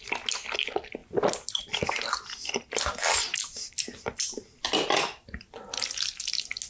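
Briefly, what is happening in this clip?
Wet eating sounds of a man slurping and chewing thick udon noodles in cheese sauce: clusters of slurps, mouth clicks and chewing in irregular bursts with short pauses.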